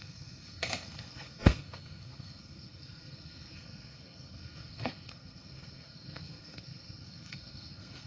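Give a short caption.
A steady insect chorus, with about six scattered sharp knocks and thuds from harvesting oil palm fruit bunches with a long-handled harvesting tool.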